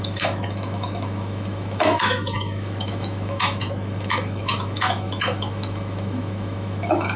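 Irregular scattered clicks of a computer mouse and keyboard, about a dozen, some in quick pairs, over a faint steady low hum.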